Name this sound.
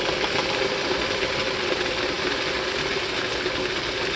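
pouring water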